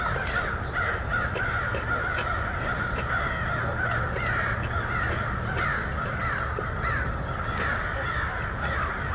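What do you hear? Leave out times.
A flock of crows cawing over and over, many overlapping calls at once. Now and then a fork clicks sharply against a metal pan.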